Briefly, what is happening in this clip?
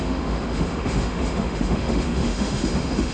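A train of ÖBB Nightjet coaches rolling past: a steady rumble with wheels clacking over rail joints.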